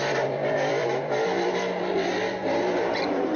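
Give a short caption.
A car's engine revving hard, its pitch swinging up and down as the throttle is worked during a burnout in the smoke, with the tyres screeching against the pavement.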